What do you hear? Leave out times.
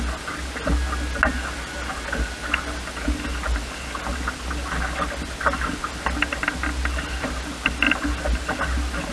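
Water splashing and lapping against the hull of a small wooden sailing dinghy under way, over a steady low rumble, with scattered sharp clicks and knocks from the boat.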